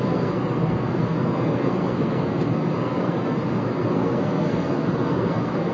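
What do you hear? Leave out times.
Car driving at expressway speed: a steady mix of tyre, engine and wind noise heard from inside the cabin.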